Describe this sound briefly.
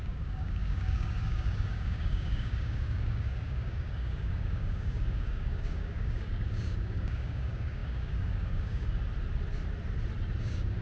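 Steady low rumble of outdoor ambience, with a few faint clicks.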